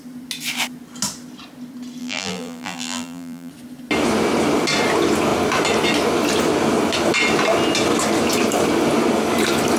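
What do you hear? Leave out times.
A faint low hum with a few small clicks.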